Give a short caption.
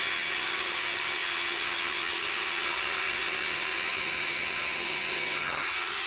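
Handheld drill spinning an abrasive cleaning wheel against the steel of a car firewall, a steady motor whine with scrubbing, stripping the metal bare so a weld will penetrate.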